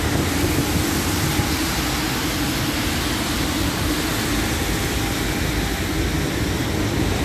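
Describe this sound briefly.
City traffic on a rain-wet street.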